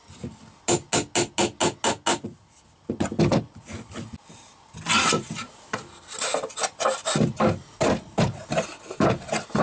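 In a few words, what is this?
drill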